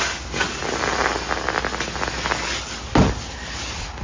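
Soft shuffling with a run of faint clicks, then one sharp knock a little after three seconds in.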